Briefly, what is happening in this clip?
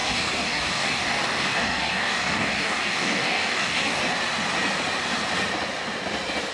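A JR Freight container train hauled by an EF210 electric locomotive passing close by, a loud steady rush and rumble of wheels on rail.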